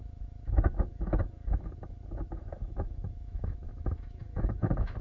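Irregular soft knocks and rustling: handling noise from a camera mounted on a Nerf blaster as it is carried along, with a cluster of louder knocks near the end.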